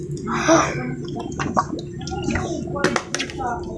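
A person drinking water: gulping and swallowing, with a few sharp clicks just after three seconds in.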